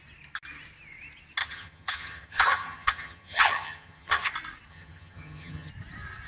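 Swords clashing in a staged fencing bout: a string of sharp metallic clacks, about nine of them, ending in a rapid run of three or four quick strikes.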